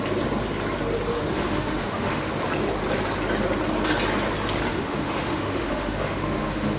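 Steady splashing and churning of water in a koi pond, with koi crowding at the surface.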